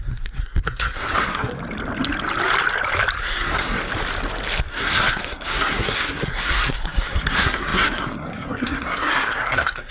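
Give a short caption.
Rushing, splashing water right at an action camera's microphone, with gurgling.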